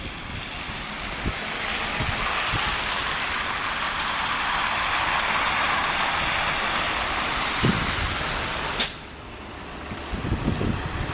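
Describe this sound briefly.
Nova Bus LFS city bus running past and pulling away on wet, slushy pavement: engine and tyre noise swelling and easing, with air-brake sounds.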